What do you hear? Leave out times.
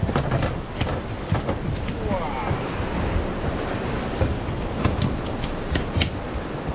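Sea surf churning and breaking against a rocky shore beside a small boat, with wind buffeting the microphone.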